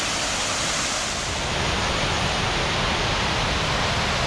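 Waterfalls cascading into a river: a steady rush of falling water that grows fuller and deeper about one and a half seconds in.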